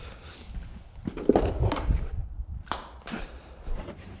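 Large hard-plastic interior trim panel of a Ford Festiva knocking and scraping as it is handled and pushed into place against the car's body, a few separate clatters.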